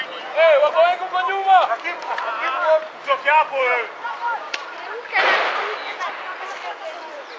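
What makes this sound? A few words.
voices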